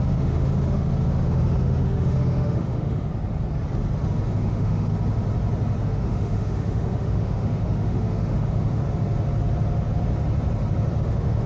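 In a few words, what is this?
truck engine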